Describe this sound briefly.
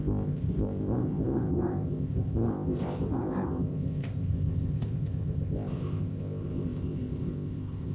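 Kawasaki Vulcan 1700 Vaquero's V-twin engine running steadily on the road at cruising speed.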